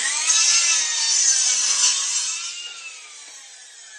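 Ryobi cordless miter saw running up and cutting through a wooden fence picket, with the blade's whine loud for the first couple of seconds. Then the blade winds down, its whine falling in pitch and fading.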